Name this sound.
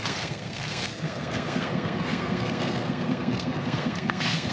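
vehicle engine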